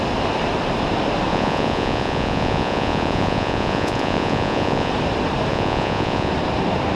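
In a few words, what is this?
waterfall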